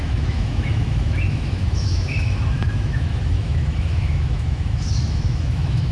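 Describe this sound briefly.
Birds chirping and calling in short, scattered notes, some quick falling whistles, over a steady low rumble.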